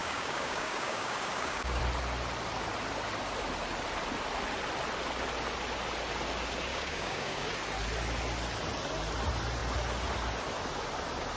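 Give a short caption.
Small waterfall spilling down rock ledges: a steady rush of running water.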